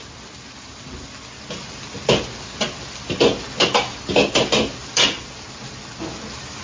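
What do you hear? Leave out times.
Fried rice stir-fried in a wok: a metal ladle knocks and scrapes against the wok again and again as the rice is tossed, with frying sizzle underneath.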